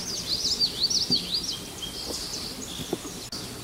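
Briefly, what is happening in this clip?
Songbirds singing in woodland.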